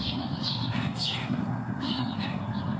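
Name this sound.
house sparrow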